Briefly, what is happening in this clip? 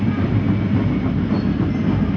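Children's school drum band playing without a break, with dense, continuous drumming. Short high held notes sound over it at intervals.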